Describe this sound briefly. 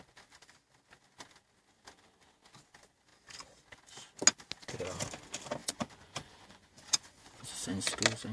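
Scattered small clicks and light metallic clinks of a screwdriver taking out a T20 Torx screw from a car's plastic dashboard console trim, with the hand handling the trim.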